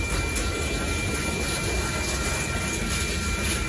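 Freight train cars rolling steadily past over the crossing: a continuous low rumble and rush of wheels on rail. A thin, steady high tone sits over it.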